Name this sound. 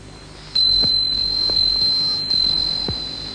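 insect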